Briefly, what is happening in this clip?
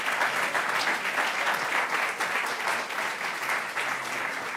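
Audience applauding.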